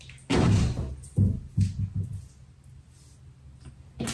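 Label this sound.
knocks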